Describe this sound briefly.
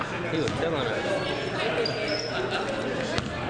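Basketball bouncing on a hardwood gym floor during play, with voices calling out and short high squeaks, echoing in a large gym.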